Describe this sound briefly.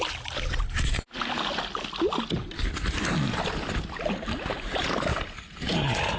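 Water sloshing and gurgling around a kayak hull, with irregular splashes and knocks and the rustle of clothing and gear being handled.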